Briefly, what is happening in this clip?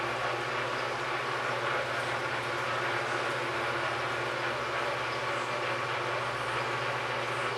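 Metal lathe running steadily, turning a steel shaft while split bronze bearing halves are held on it by hand and lapped to a close fit.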